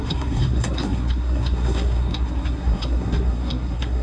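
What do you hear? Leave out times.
Truck engine running, heard from inside the cab as it pulls out of a gravel lot and onto the road.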